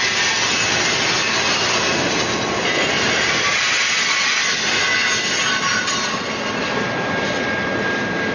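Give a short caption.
Double-stack intermodal train's container well cars rolling past, a steady rumble of steel wheels on rail with thin, faint wheel squeal running through it.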